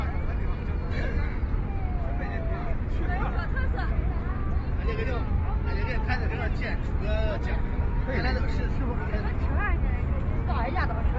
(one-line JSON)
{"title": "the Bund, Shanghai - Stood by the river", "date": "2013-12-02 11:46:00", "description": "sound of the Boat traveling through, Many tourists, In the back of the clock tower chimes, Binaural recordings, Zoom H6+ Soundman OKM II", "latitude": "31.24", "longitude": "121.49", "timezone": "Asia/Shanghai"}